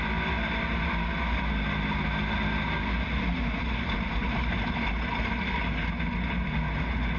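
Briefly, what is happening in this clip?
Off-road racing buggy's Nissan VQ35 3.5-litre V6 running hard under race load, its pitch rising and falling with the throttle, over heavy wind and road noise heard from on board.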